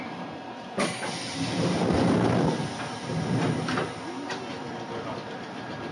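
Hakone Tozan Railway electric train standing at a station platform, with a sudden hiss of air starting about a second in and carrying on, over mechanical clatter from the train.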